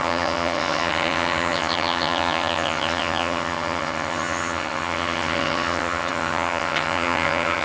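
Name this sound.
RC boat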